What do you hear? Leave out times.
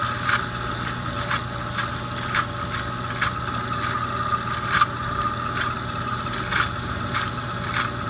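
Lathe running steadily with a pool cue spinning in it, while 800-grit sandpaper is held against the Kamui Black soft leather tip and ferrule, making a scraping, rubbing sound with many small irregular ticks over the motor's hum.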